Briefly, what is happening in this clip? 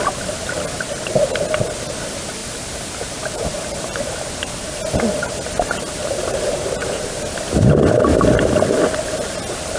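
Water heard from a camera submerged underwater: faint, muffled gurgling and sloshing.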